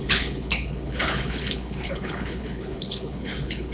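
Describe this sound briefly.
A person chewing a crunchy homemade butter cookie: faint, irregular crunching and mouth clicks over a steady low room hum.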